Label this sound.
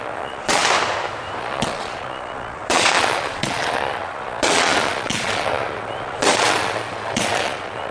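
fireworks cake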